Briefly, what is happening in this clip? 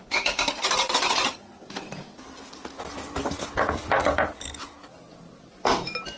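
Kitchen food-prep sounds: glass bowls and utensils clinking and knocking, with pouring, stirring and scraping as ingredients are added and mixed, in a string of short separate bursts.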